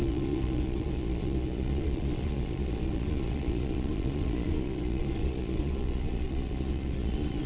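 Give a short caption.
Boeing 747's General Electric CF6 turbofan engines at take-off thrust and the runway rumble of the take-off roll, heard inside the cabin over the wing: a loud, steady rumble with a steady engine hum.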